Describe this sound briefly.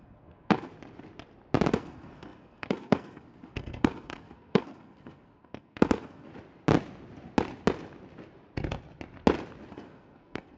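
Fireworks display heard at the launch site.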